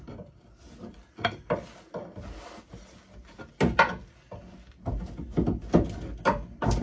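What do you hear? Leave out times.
Irregular knocks, clunks and clicks of car parts being handled and fitted by hand.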